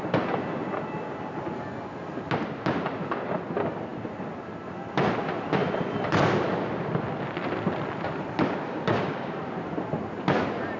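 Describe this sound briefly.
Aerial fireworks shells bursting, a dozen or so bangs at uneven intervals, several in quick pairs, over a steady background hiss.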